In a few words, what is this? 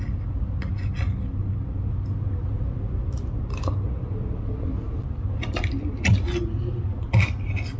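cutlery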